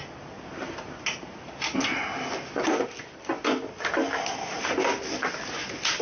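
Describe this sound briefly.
Scattered light clicks, taps and rustling of hands working metal parts and an Allen key while assembling a benchtop drill press.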